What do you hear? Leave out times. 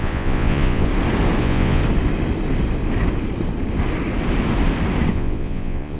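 Wind rushing over the camera's microphone in flight under a tandem paraglider: a loud, steady rush, heaviest in the low end, that swells and eases with the airflow.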